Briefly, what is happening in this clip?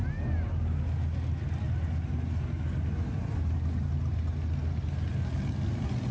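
A line of cruiser motorcycles riding slowly past one after another, their engines running steadily at low revs.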